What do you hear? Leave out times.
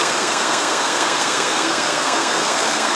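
Heavy downpour pelting a flooded concrete yard: a loud, steady, dense hiss of rain falling into standing water, with no let-up.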